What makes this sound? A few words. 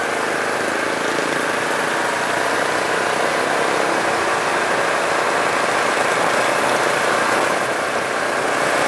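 motorcycle engine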